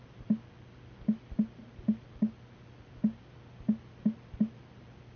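About ten soft, quick taps at an uneven pace, typing on a smartphone's on-screen keyboard. They stop about three-quarters of the way through.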